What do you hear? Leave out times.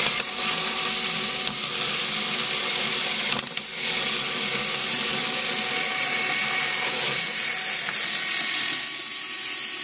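Lego Power Functions medium motor driving a Lego Technic 4-speed manual gearbox through a rubber belt, running in fourth gear: a steady high whir of the motor with the plastic gears meshing.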